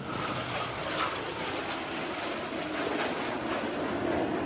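Jet noise from the Blue Angels' six-ship delta formation of F/A-18 Hornets passing overhead: a loud, steady rush of engine noise that holds throughout the pass.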